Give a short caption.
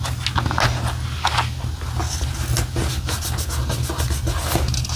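Paper cut-outs being handled and pressed onto a journal page: soft paper rustling and crinkling with scattered light taps and clicks.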